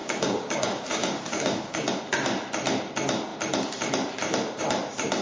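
CPR training manikin clicking under steady chest compressions: a quick, even rhythm of sharp clicks and knocks.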